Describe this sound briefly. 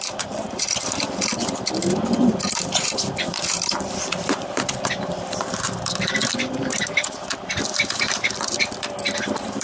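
Hand tools and metal parts clicking and clinking during scooter repair work.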